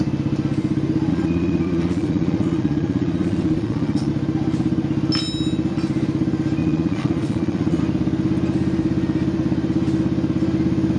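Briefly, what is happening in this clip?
Honda Supra X's four-stroke single-cylinder engine running steadily after a rebuild with a new crankshaft, crank bearings and piston, run to check whether its rough, noisy sound has gone.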